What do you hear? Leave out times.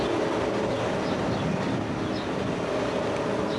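A steady mechanical drone with a low, even hum.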